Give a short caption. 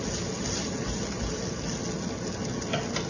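Broccoli sautéing in a nonstick frying pan.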